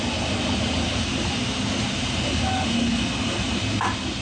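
Hard 3D-printed plastic parts of a toy vehicle model handled and pressed together, with one sharp click about four seconds in, over a steady rushing background noise.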